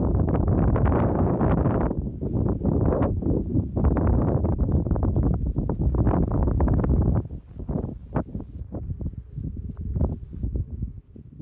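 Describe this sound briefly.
Footsteps on a gravel track, a steady run of short crunching steps.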